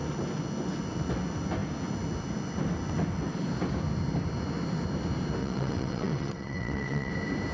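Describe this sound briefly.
R42 subway train running on an elevated steel structure.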